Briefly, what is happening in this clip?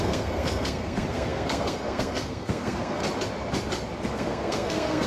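Diesel locomotive passing close by.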